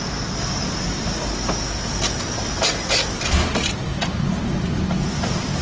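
A screwdriver working at the metal housing and control board of an air conditioner's outdoor unit: a cluster of sharp clicks and knocks a couple of seconds in, the loudest with a dull thump, over a steady low hum.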